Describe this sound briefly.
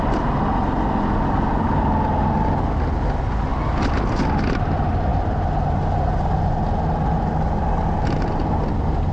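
Motorcycle engine running along a rough dirt track, its pitch rising and falling a few times with the throttle, over a steady low rumble. Scattered sharp knocks and rattles from bumps in the track.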